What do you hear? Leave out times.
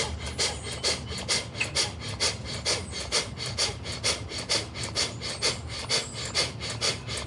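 Bhastrika/kapalabhati pranayama.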